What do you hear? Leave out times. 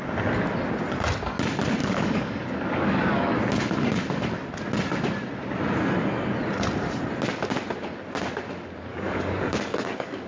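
Aerial fireworks display: shells bursting overhead in quick succession, a steady run of sharp bangs and crackles.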